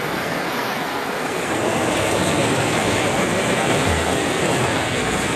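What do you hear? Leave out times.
Creek water rushing steadily.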